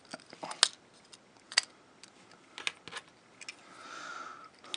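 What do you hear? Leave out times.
Small plastic clicks and taps of a keychain garage-door remote's case and circuit board being handled and pressed back together: irregular single clicks, with a few quick clusters.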